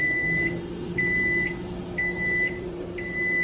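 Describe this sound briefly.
Microwave oven running with a steady low hum.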